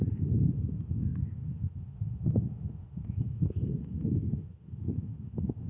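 Wind buffeting the microphone, an uneven gusty rumble, with a few faint, short bird chirps early on and again around the middle.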